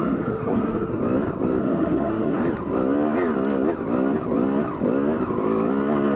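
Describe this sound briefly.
Yamaha YZ250 two-stroke dirt bike engine being ridden hard on a trail, heard from the rider's helmet camera.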